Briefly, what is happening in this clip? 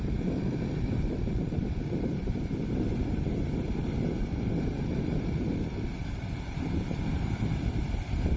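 Kubota MU5502 tractor's diesel engine running under load as it works through a flooded paddy field, under heavy, uneven wind buffeting on the microphone that makes up most of the low rumble.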